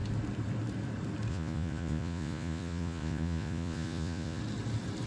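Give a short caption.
Marinated chicken breast pieces sizzling steadily in oil in a nonstick frying pan.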